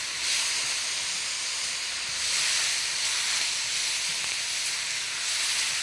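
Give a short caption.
Spinach and artichoke hearts sizzling in oil in a hot wok as they are stirred with a silicone spatula: a steady hiss that swells briefly a few times.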